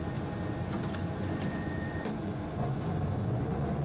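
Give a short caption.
Den Oudsten Alliance B96 city bus running with a steady mechanical rumble and a few light knocks.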